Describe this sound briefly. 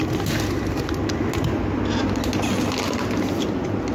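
Plastic food packets crinkling and crackling as a hand rummages through them on a shelf and pulls out a plastic drink-mix pouch.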